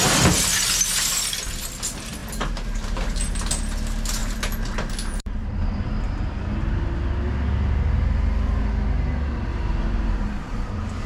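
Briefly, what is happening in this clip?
Glass bottles crashing into the rear hopper of a Dennis Elite refuse truck as a bin is tipped, tailing off into scattered clinks of glass.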